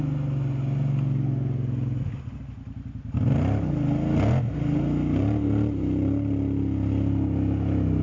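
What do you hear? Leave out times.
Kawasaki Brute Force 750 quad's V-twin engine with an aftermarket exhaust, revving up and down over and over as the quad works through mud.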